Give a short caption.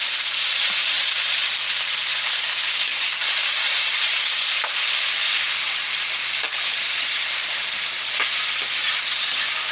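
Sliced bitter gourd sizzling in hot oil in a metal wok while a metal spatula stirs it, clicking and scraping against the pan.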